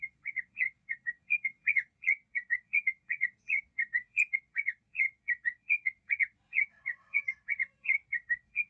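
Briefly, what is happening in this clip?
Yellow-vented bulbul singing a long, unbroken 'ropel' run.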